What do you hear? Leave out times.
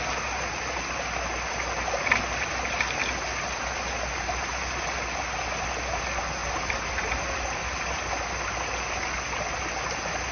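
Steady running water, with scattered small clicks.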